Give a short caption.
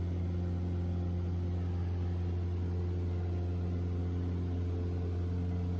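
Light aircraft's engine and propeller droning steadily in flight, heard inside the cockpit.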